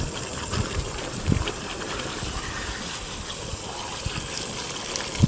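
Thick chilli sambal with quail eggs bubbling and sizzling in a wok: a steady hiss full of small pops, with a few low thuds as a ladle stirs through it.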